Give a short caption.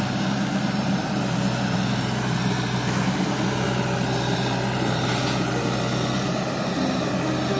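Sunward mini excavator's diesel engine running at a steady pitch.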